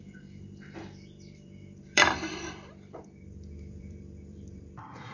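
Dry lentils poured from a bowl into a metal cooking pot: a short rattling rush about two seconds in, with a few faint clicks around it, over a faint steady background hum.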